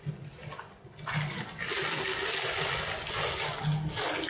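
Crinkling and rustling of a small plastic bag of ground paprika being handled, starting about a second in and running as a dense crackle.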